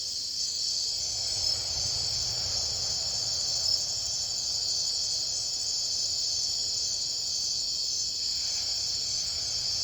Laguna Chacahua - Night in Chacahua, crickets and seawaves
During the night in the Laguna of Chacahua. Some crickets are singing, sound of the pacific ocean in background.
Recorded by a binaural of 2 Sanken Cos11D on an Olympus LS5